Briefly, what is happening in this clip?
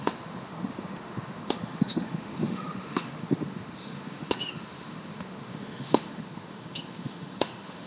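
Tennis balls hit with a racket and bouncing on a hard court.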